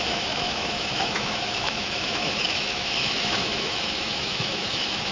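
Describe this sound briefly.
Fairburn 2-6-4T steam tank locomotive moving off along the platform and drawing away, heard as a steady rumble and hiss with no distinct beat.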